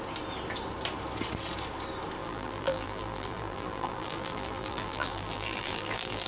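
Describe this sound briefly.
Hot sesame oil sizzling in a frying pan after mustard seeds, turmeric and asafoetida have gone in: a steady sizzle with scattered sharp crackles and pops.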